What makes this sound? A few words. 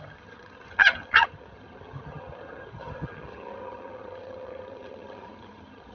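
puppy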